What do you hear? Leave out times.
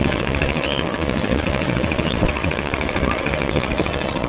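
Steady low rumble of outdoor background noise, like distant traffic or engines, with a few faint high chirps now and then.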